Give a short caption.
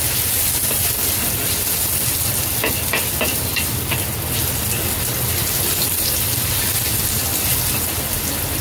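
Sliced shallots sizzling in hot oil in a wok while a wooden spatula stirs them, knocking and scraping against the pan.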